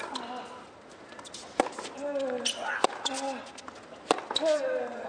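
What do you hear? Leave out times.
Tennis rally on a hard court.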